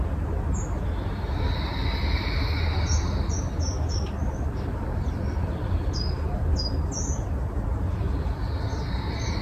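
Outdoor ambience: small birds chirping in short, high notes, several in the middle of the stretch, over a steady low rumble.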